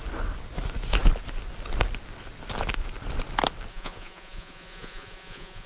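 Footsteps crunching on loose rock and gravel, several separate steps about a second apart, fading to faint ticks near the end.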